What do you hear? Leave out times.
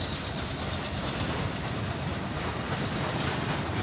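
Freight train's open wagons rolling past close by: a steady rumble with the clickety-clack of wheels over rail joints.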